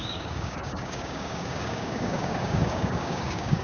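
Wind blowing across the microphone: a steady rushing noise.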